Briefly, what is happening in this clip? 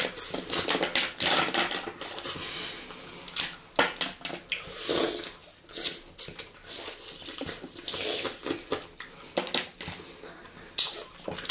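Close-miked mouth sounds of candy being eaten: wet smacking, sucking and chewing, with many sharp sticky clicks coming in clusters separated by short pauses.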